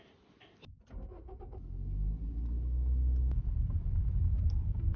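Small car's engine heard from inside the cabin, coming in about a second in and growing louder with slowly rising pitch as the car accelerates away.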